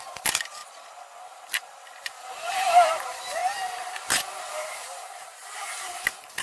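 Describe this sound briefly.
Workshop handling sounds.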